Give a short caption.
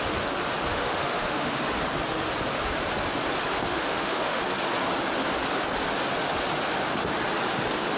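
Steady rushing of a fast, muddy river flowing over rocks, with a few soft low thumps.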